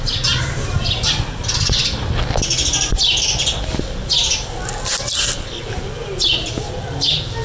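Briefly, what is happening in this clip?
Birds chirping over and over in short, high calls.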